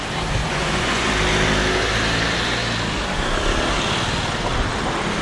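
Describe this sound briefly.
Street traffic: motorcycles and cars driving past with their engines running, a steady mix of engine noise.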